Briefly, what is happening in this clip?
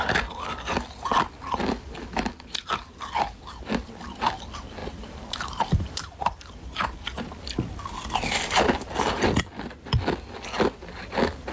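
Crushed hard clear ice being bitten and chewed close to the microphone: dense, sharp crunching that comes in repeated clusters, mouthful after mouthful.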